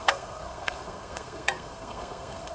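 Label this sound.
clicks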